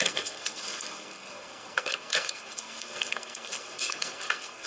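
Light metal and plastic clicks from handling an MJJC trigger spray gun and MJJC Foam Cannon Pro V2 while coupling them, with a sharp snap about two seconds in as the brass 1/4-inch quick-connect fitting locks together.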